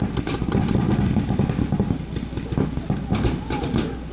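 Paintball markers firing in rapid strings from several players, a dense stream of sharp pops that thins to scattered shots after about two seconds.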